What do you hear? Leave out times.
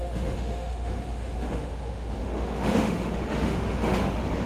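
JR Kyushu 819 series DENCHA electric train running: a steady rumble of wheels on rail.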